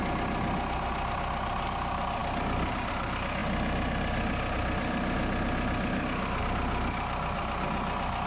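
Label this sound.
diesel engine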